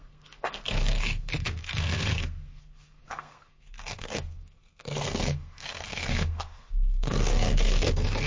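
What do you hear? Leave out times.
Hook-and-loop (Velcro) cable ties being ripped off a table, one after another.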